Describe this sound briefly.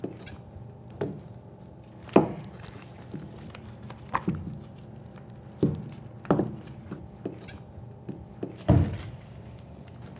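Scattered clicks, taps and knocks of hand work on sugar candy: scissors snipping a candy rope and candy pieces being handled and set down on a hard worktable, with a few louder knocks among them. A faint steady hum lies underneath.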